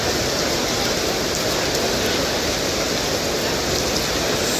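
Heavy rain falling steadily, a constant even hiss.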